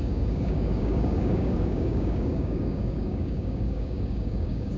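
Steady low rumble inside the cabin of an Airbus A320neo as it rolls along the ground after landing.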